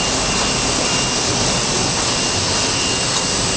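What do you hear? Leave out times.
1988 Lemo Intermat 1350 bag-making machine running: a fast, even clatter of its repeating weld-and-cut cycle over a steady rushing noise.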